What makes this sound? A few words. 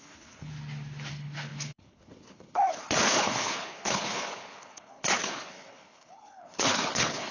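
gunshot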